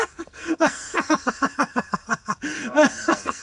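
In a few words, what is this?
voice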